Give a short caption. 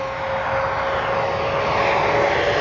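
Electric motor and propeller of a Skynetic Havok Racer foam RC plane in flight: a steady whine over rushing air that grows gradually louder as the plane comes closer.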